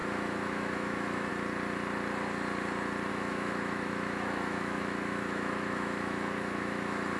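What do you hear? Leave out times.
Gas-engine pressure washer running steadily, its engine drone under the hiss of the high-pressure spray hitting the deck boards.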